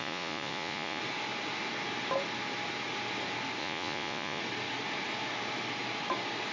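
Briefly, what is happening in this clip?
Steady hiss with a faint hum from a gas stovetop where butter is melting in a cast-iron skillet, broken by a few light clicks.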